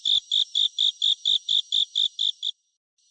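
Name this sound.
insect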